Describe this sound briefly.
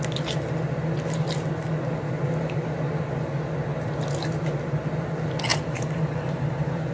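A dog's mouth noises up close: scattered wet smacks and clicks as it licks its lips and chews, over a steady low hum.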